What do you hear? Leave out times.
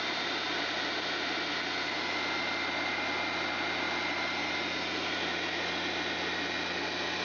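Black & Decker Type A valve refacer's electric motors starting up.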